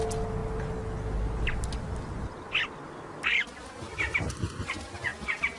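Choughs calling: a few short, high calls, then a quick run of short chirping calls through the second half, over a low held tone that fades out about halfway through.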